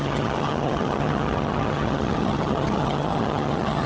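Steady wind noise buffeting the microphone, with beach surf in the background.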